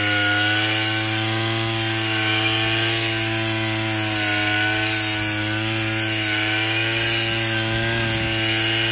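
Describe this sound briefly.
Brush cutter with a 12-inch circular saw-type blade running at high speed, its engine note wavering as the blade cuts grass.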